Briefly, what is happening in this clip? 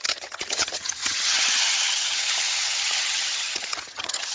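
Birds chirping faintly.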